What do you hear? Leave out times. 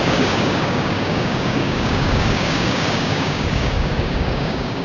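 Storm surf breaking over a rocky shoreline: a steady rush of waves and spray.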